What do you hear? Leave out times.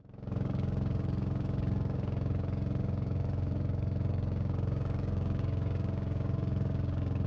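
Engine of a motorized outrigger boat (banca) running steadily under way.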